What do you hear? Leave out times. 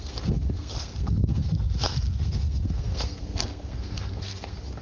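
Footsteps of a person and dogs crunching through dry leaf litter and twigs on a woodland trail, over a steady low rumble of wind and handling on the microphone.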